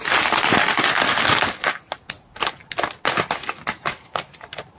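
Small zip-lock plastic bags of diamond-painting rhinestones being handled: about two seconds of dense crinkling, then scattered crinkles and clicks.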